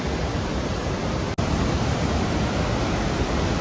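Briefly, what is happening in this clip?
Rodney Falls, a cascading mountain waterfall, rushing as a steady, even wash of white water.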